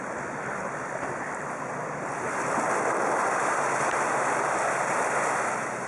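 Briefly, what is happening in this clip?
Jet ski-powered inflatable RIB running on the water.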